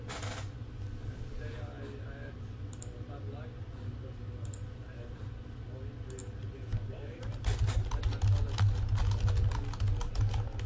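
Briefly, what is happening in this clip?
Typing on a computer keyboard.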